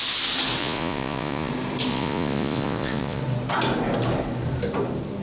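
Elevator car doors sliding shut over a low steady hum, with a burst of hiss at the start, a sharp clunk about three and a half seconds in and a few light clicks.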